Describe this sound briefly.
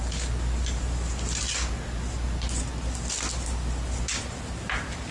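Needle tool cutting through the soft clay rim of a pottery mold.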